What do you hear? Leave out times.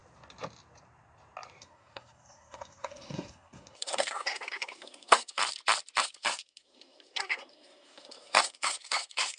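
Two-stroke McCulloch home-grade chainsaw being pull-started.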